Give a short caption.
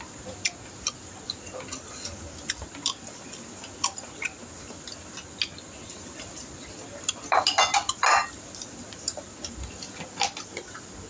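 Eating noises: scattered light taps and clinks of fingers and food on ceramic plates.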